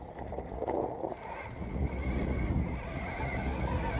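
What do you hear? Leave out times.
Riding sound of a KTM Freeride E electric dirt bike on a dirt and grass track, heard from a helmet camera: heavy wind on the microphone with tyre and chassis rumble over rough ground, and a faint high whine of the electric motor.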